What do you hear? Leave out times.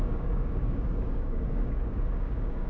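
Suzuki Alto cruising on a sealed highway, heard from inside the car: steady engine and tyre road noise.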